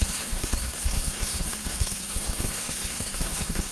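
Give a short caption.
Arc welding on steel plate.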